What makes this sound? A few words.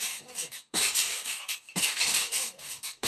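heavy bag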